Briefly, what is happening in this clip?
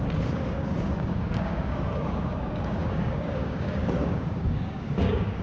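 Ice hockey play in an indoor rink: skate blades scraping the ice, sharp clacks of sticks and puck, and players' voices calling out.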